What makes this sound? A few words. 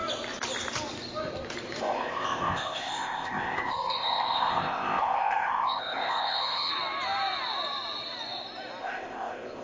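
basketball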